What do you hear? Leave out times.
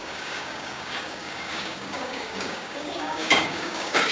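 Metal gym weights clanking.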